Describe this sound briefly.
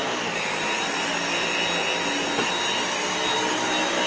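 Dyson V8 Total Clean cordless stick vacuum running on standard suction with its floor head on carpet: a steady high whine with rushing air, its tone shifting slightly now and then as the head is pushed back and forth.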